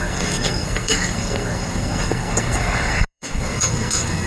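A few light clicks of a spoon against a plate and small eating sounds, broken by a brief dead silence a little past three seconds in, followed by a louder short clatter.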